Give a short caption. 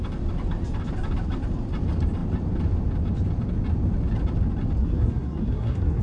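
Steady, loud low rumble inside the cabin of an Airbus A380 rolling out on the runway after touchdown: engine and wheel noise together.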